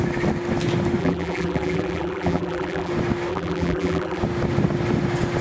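Several electric fans and a large portable air cooler running together, their blown air buffeting the microphone in uneven gusts over a steady hum.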